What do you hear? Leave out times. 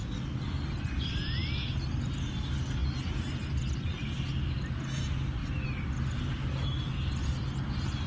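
Mixed early-spring birdsong: many short chirps and calls from several birds, scattered throughout, over a steady low hum.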